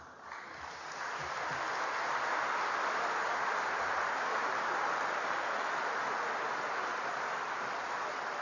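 Audience applauding, swelling up about half a second in, holding steady, then dying away near the end.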